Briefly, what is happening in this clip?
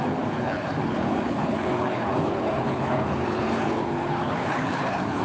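Several BriSCA F1 stock cars racing, their V8 engines running loud and steady together as the pack laps the oval.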